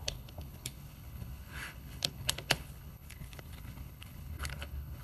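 A T30 Torx screwdriver working a terminal screw loose on a 12 V AGM battery post gives faint, irregular metal clicks and ticks. A small cluster comes about two and a half seconds in and another near the end.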